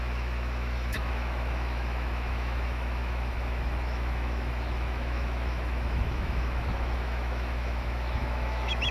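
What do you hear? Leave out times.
Osprey calling.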